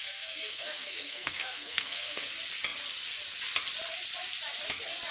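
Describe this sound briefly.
Ground pork, garlic and onion sizzling in hot oil in a pan, with a metal spoon scraping and clicking against the pan as it is stirred.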